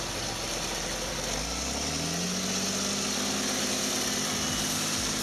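Large diesel tractor engines running close by. About one and a half seconds in, one engine revs up and holds at the higher speed.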